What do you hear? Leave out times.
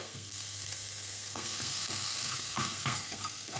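Sliced onion sizzling in hot olive oil in a frying pan.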